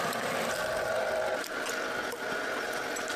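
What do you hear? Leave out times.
Electric fish-skinning machine running with a steady mechanical whirr and scattered clicks as a flatfish is pushed through it to strip off the skin.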